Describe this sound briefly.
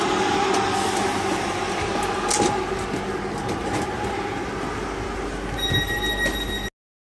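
An electric train running close by.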